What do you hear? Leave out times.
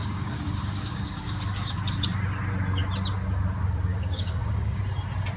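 Outdoor ambience: a few small birds chirping in short high calls over a steady low hum.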